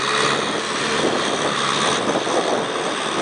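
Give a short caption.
Kubota M6040SU tractor's diesel engine running hard as the tractor churns through deep mud, its note shifting now and then.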